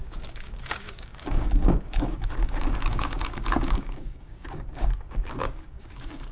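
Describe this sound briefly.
Vacuum brake booster being forced into place at the firewall by hand: irregular clattering, knocking and rubbing as the metal housing bumps and scrapes against the firewall, hoses and wiring, with heavy low thumps.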